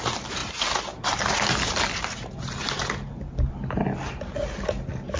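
Paper banknotes rustling and crinkling as hands rummage through a pile of crumpled dollar bills. The rustling is densest for about the first three seconds, then fainter, with a few light ticks.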